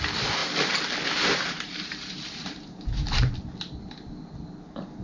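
Plastic bubble-wrap packaging crinkling and crackling as a metal bike-seat mounting bracket is pulled out of it. About three seconds in there is a dull knock as the metal part meets the desk, followed by a few light clicks.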